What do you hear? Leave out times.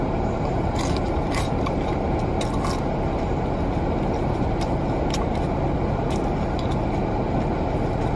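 Steady low rumble of a car, heard from inside it, with a few faint short clicks scattered through.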